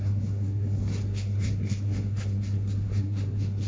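A paintbrush stroking grey paint onto paper, quick short swishes about four a second, over a steady low electrical hum.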